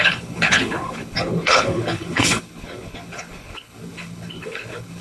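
Footsteps of hard-soled shoes on a hard floor: four distinct steps in the first two and a half seconds, then only a few faint small clicks.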